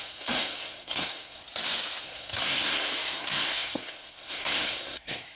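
A long blade chopping through tall grass and reed stems, about six sharp strokes roughly a second apart, each followed by the rustle of falling stalks.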